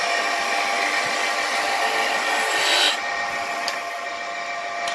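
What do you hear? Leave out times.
Wood lathe running with a steady motor whine over a rubbing hiss from the spinning wooden chair leg.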